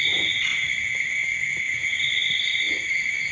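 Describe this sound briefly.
Night insects chirping.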